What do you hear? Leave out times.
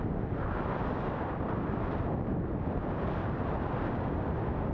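Wind rushing over a pole-mounted camera's microphone while parasailing high in the air: a loud, steady buffeting rush.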